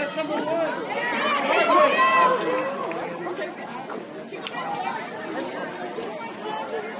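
Several people calling out and chattering at once, overlapping high voices with no clear words. Loudest about one and a half seconds in, thinning out in the second half.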